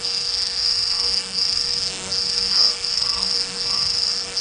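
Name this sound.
insect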